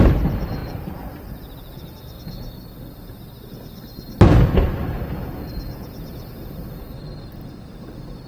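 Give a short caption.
Aerial firework shells bursting overhead.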